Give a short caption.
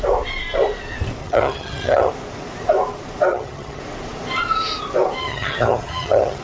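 A dog barking over and over in runs of quick barks.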